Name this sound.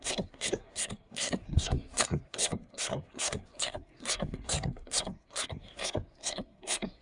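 socket ratchet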